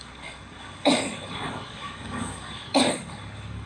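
Two short, sharp coughs from a sick boy, about two seconds apart.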